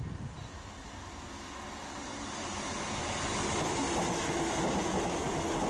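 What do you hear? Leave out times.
Northern passenger multiple-unit train running through a station.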